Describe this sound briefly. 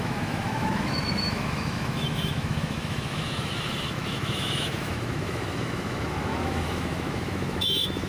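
Steady rumble of road traffic crossing the bridge.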